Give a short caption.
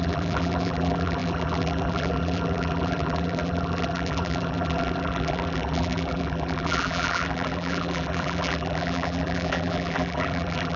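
Caterpillar 973 track loader's diesel engine running steadily as it works, with occasional sharp knocks and clanks from the bucket and tracks.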